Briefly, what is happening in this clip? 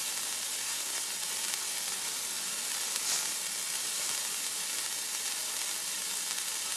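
Handheld spark-stick fountain firework burning, spraying sparks with a steady hiss.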